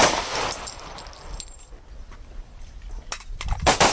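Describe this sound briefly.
A line of handguns firing together.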